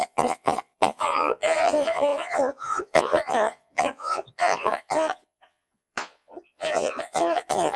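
A person's loud, harsh wordless yelling and retching-like vocal noises, in many short bursts.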